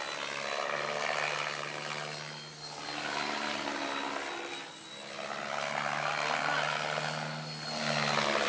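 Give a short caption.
Radio-controlled 700-size helicopter (KDS Innova 700) flying aerobatics.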